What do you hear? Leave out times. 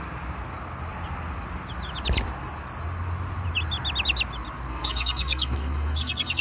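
Young chicks and goslings cheeping softly in short repeated bursts over a steady high-pitched insect drone.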